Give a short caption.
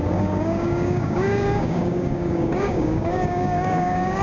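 Daihatsu Charade 1.3i autocross car's engine heard onboard, revving hard, its pitch climbing and dropping with throttle and gear changes.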